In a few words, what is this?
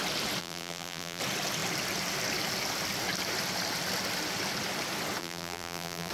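stream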